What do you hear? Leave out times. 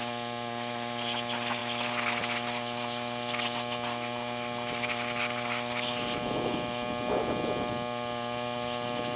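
Pressure washer running, a steady buzzing motor drone with the hiss of the spray washing hay and chaff off a hay baler's knotter and bale chamber.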